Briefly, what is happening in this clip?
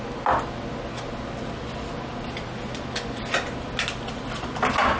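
Scattered small clicks and taps from handling the LP burner orifices and their card at the range's cooktop.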